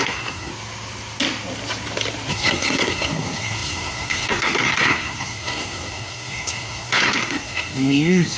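Pieces of honeycomb calcite dropped by hand into a plastic bucket with a perforated insert, about five sharp knocks of stone on plastic spaced irregularly.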